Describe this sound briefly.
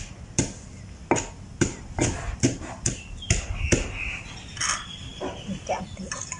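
A pestle pounding Khmer kroeung herb paste in a heavy stone mortar.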